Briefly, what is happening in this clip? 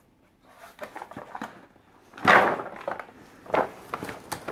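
A dog rooting through a cardboard-tray food puzzle.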